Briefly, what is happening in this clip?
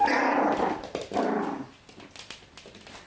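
Small white dogs playing with a plastic bag.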